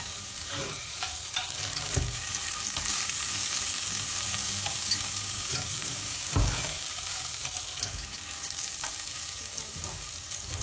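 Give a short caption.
Chopped garlic sizzling in hot cooking oil in a stainless steel pot, a steady hiss. Scattered sharp taps and knocks.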